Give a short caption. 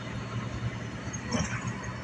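Cabin noise inside a moving tour bus: steady engine and road rumble with a faint steady whine.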